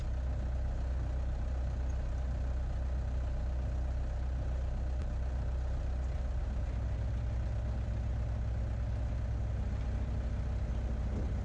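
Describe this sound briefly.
Bobcat 864 tracked loader's diesel engine running steadily at idle.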